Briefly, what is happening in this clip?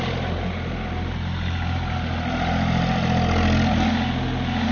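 John Deere tractor's diesel engine running as the tractor drives over spread paddy straw to thresh it.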